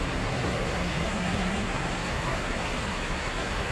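Diesel bus engine idling with a steady low rumble.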